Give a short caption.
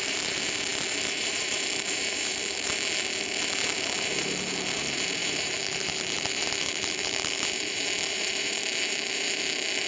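MIG welding arc with CO2 shielding gas laying a bead on thin steel: a steady crackling hiss that holds unbroken throughout, with a faint steady hum underneath.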